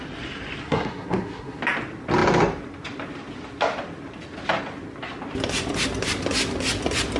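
A heavy countertop kitchen appliance is knocked and slid across a stone worktop: a few clunks and scrapes, the loudest about two and a half seconds in. Near the end come a rapid series of short hissing squirts, about three a second, as cleaner is sprayed onto the glass hob.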